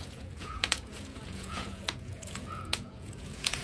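Handling of a fabric suitcase's interior straps: quiet rustling with a few sharp plastic clicks from the strap buckles, two close together about a second in and more near the end.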